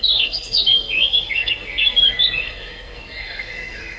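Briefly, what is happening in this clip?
Birds chirping and twittering throughout, with a few sharp clicks and knocks of a spatula in a nonstick pot.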